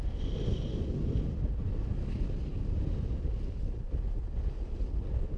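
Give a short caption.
Strong wind buffeting an action camera's microphone on a paragliding launch ridge: a loud, steady, low rumble.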